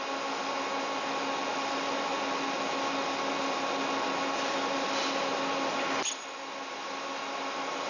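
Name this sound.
chip mounter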